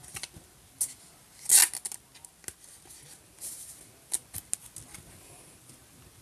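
Glossy foil trading cards being handled by hand: a few short, dry scrapes and clicks of card stock, the longest one about two seconds in.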